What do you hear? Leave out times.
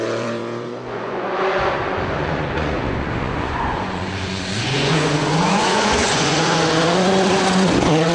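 Rally car engines driven hard: the revs climb through each gear, fall away under braking with downshifts and pick up again.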